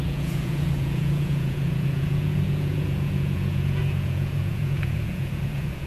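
Hyundai Elantra's engine idling, a steady low hum heard from inside the cabin.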